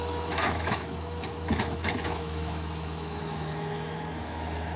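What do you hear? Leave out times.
Bobcat S300 skid steer's diesel engine running steadily with a constant whine over it, and scattered sharp knocks and clunks as the grapple grips and moves logs.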